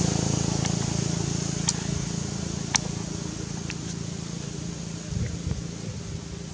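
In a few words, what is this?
vehicle engine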